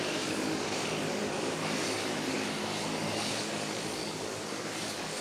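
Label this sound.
airplane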